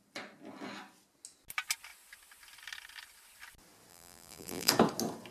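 Channel lock pliers and a brass hose fitting clicking and scraping as a washing machine's fill hose is unscrewed from its inlet port, with a cluster of sharp metallic knocks about four and a half seconds in.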